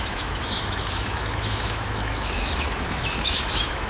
Harp Meadow Ln, Colchester, UK - An hour in the life of a bird-feeder 2019.
In my parents garden in Colchester it is full of wildlife, include great tits, blue tits, house sparrows, wood pigeons and doves, also the odd squirrel or two. In this recording I recorded early morning for about an hour, listening from inside recording over 100m of microphone cable. Had a few interesting sounds around the mic!